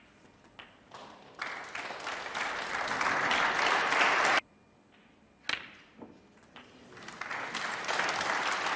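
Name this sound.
applause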